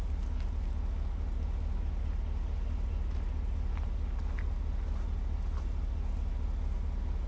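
An engine running steadily at a constant speed, with a heavy low rumble.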